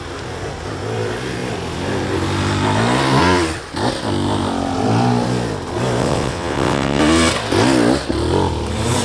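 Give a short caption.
Hard enduro dirt bike engine revving hard on a steep forest climb, the revs rising and falling over and over as the rider works the throttle.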